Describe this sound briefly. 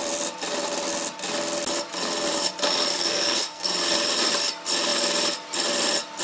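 A turning tool cutting the corners off a square glued-up wood blank spinning on a lathe.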